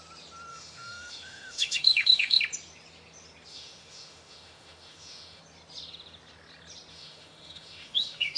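Common nightingale singing: a run of soft, slightly rising whistles, then loud, rapid phrases of sharp down-slurred notes about one and a half seconds in, quieter varied warbling, and another loud fast trill near the end.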